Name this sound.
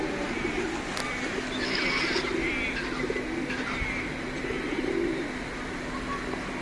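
dove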